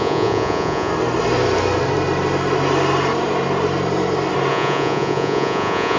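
Handheld gas blowtorch flame burning steadily, a constant rushing hiss, as it is played over pig skin to singe off the hairs.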